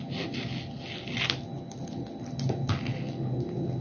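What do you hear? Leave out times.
Knitting needles clicking and scraping faintly against each other, with yarn rustling, in an irregular patter of small clicks as a bobble is knitted.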